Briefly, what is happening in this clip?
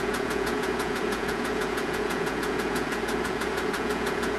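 Film projector running steadily: an even motor whir with a fast, regular chatter from the shutter and film transport.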